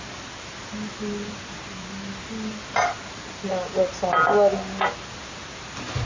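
Glass measuring cup clinking against hard surfaces: a sharp ringing clink about halfway through, then two more a second or two later, the middle one loudest. Faint humming by a woman's voice runs underneath.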